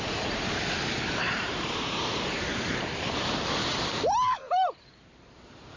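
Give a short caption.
Surf washing on a beach with wind buffeting the microphone.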